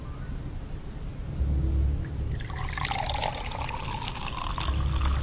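Water pouring from a spout into a plastic cup. It starts a little before halfway and cuts off suddenly.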